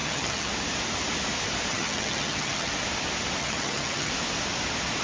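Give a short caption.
Keila-Joa waterfall: the river pouring over a wide rock ledge and churning in the rapids below, a loud, steady rushing.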